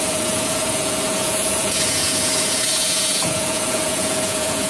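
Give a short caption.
Automatic maxi roll tissue band saw cutting machine running with a steady hum and whine.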